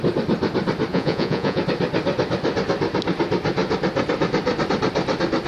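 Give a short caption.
LMS Black 5 steam locomotive working a passenger train, a rapid run of exhaust beats growing steadily louder as the train draws nearer.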